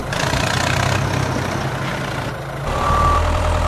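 Tractor engine running steadily. About three seconds in, the engine note deepens, and two short high beeps sound near the end.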